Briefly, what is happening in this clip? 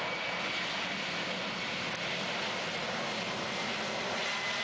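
Boeing 767-300 jet engines running at high power as the airliner rolls past on the runway.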